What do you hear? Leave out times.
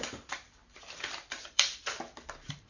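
Deck of oracle cards being shuffled and cut by hand.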